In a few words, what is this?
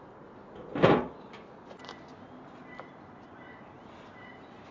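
oven lid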